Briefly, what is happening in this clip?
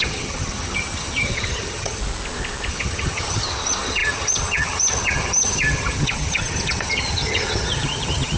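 Nightingales singing: phrases made of rapid series of short repeated notes and whistles, with pauses between them, over steady outdoor background noise. A few low rumbles come in between.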